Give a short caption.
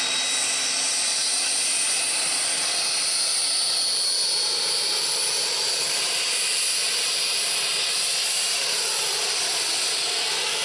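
Eurocopter AS532 Cougar's twin turboshaft engines and main rotor running on the ground as it spools up before take-off.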